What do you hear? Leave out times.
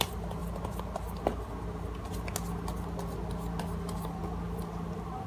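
Tarot cards being handled.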